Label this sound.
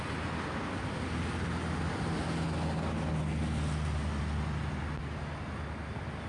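engine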